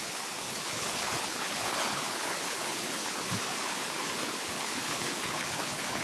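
Steady rushing hiss of wind on a phone's microphone while skiing downhill over packed snow.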